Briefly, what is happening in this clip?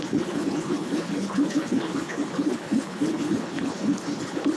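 Aquarium water bubbling and trickling steadily in a dense, irregular burble.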